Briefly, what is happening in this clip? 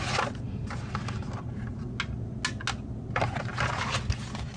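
Cardboard retail box of an SSD being opened by hand, its inner tray slid out and the drive taken out: a run of light clicks, taps and scrapes of cardboard and packaging.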